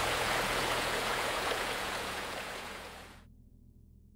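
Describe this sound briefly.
Water rushing along the hull of a motor yacht under way, over a low steady hum.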